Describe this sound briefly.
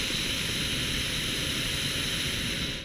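Hot air balloon's propane burner firing.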